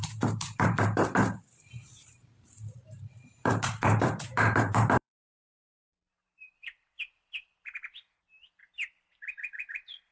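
Wooden pestle pounding boiled spinach in a stone mortar: fast, regular thuds in two runs, the second starting about three and a half seconds in and stopping abruptly. A few seconds later come scattered short, high bird chirps.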